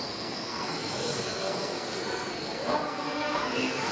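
Electric RC race trucks with 21.5-turn brushless motors running laps on a carpet oval. Their high-pitched motor and gear whine slowly rises and falls in pitch as the pack circulates, over a steady hiss of tyres and running gear.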